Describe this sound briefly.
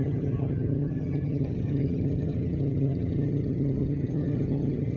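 Twin-turbo Coyote 5.0 V8 in a 2014 Mustang idling steadily.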